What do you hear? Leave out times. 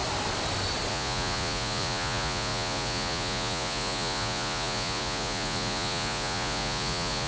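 Steady outdoor background noise: an even hiss with a faint, continuous high-pitched drone and no distinct events.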